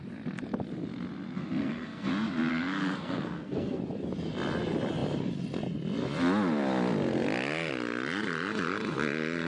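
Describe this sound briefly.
Motocross dirt bike engines revving up and down as they ride the dirt track, their pitch rising and falling over and over with gear changes and throttle.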